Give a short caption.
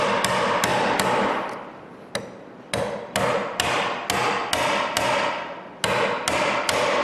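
A chisel struck with a mallet, chopping out a half lap joint in a pine leg.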